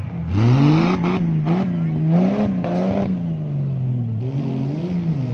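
Off-road competition buggy's engine revving hard, its pitch rising and falling again and again as the driver works the throttle, with bursts of rougher noise as the tyres spin and throw mud.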